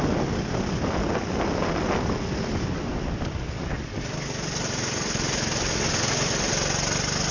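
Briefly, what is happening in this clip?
Racing kart's engine heard on board.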